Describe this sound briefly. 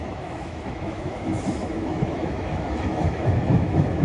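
Electric freight train passing close by a station platform.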